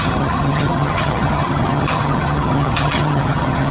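About six irregular sharp clicks and taps from hand work at the ceiling during a ceiling fan installation, two of them close together near the end, over a steady low hum.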